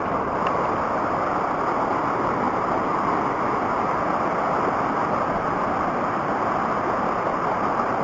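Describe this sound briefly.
Rushing brook: whitewater tumbling over boulders and rocks in a steady, unbroken rush.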